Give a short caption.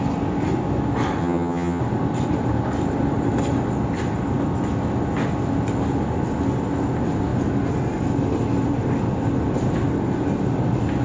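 Steady drone of a ship's engines.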